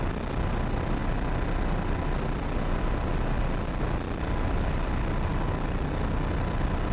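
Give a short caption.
Steady noise on the stream's audio feed behind a holding card: an unbroken rushing hiss, heaviest in the low end, with a faint steady high tone running through it.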